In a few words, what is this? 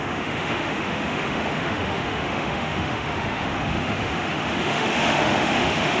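ocean waves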